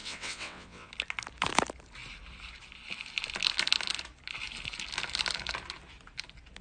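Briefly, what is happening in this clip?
A cat crunching dry kibble from a plastic bowl: rapid crisp crunches and clicks in clusters with short pauses between them.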